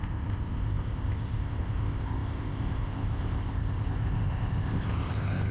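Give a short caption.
A motor vehicle drives past on the street.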